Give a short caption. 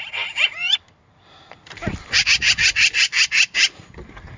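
A black-billed magpie chattering.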